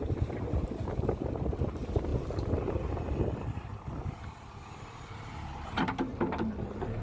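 JCB 3DX backhoe loader's diesel engine running as the backhoe bucket digs into soil, with wind buffeting the microphone. A few sharp clanks come about six seconds in, followed by a steady hum near the end.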